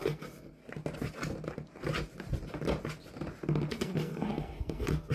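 Cardboard mailer being pried open by hand: scratching, rustling and tearing of the cardboard flap and its tacky glue strip, a string of short scrapes with one sharp snap about three seconds in.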